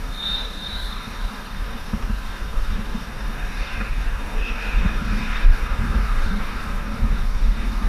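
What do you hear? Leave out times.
Motorcycle engine idling: a low, uneven rumble.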